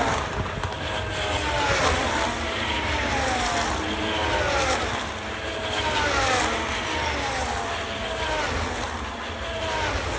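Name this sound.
race car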